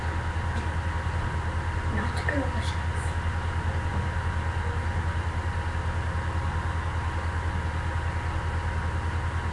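Steady low electrical hum with hiss and a thin constant tone from the webcam's microphone, with a faint brief sound around one and a half to two and a half seconds in.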